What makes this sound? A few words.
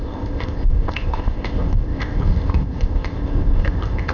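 clam shells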